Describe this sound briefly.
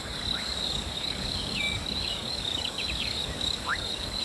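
Crickets singing in a steady, unbroken high-pitched chorus, with scattered short chirps over it.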